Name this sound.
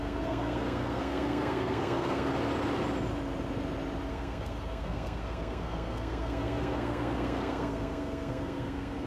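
truck engine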